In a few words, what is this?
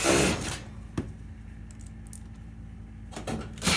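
cordless drill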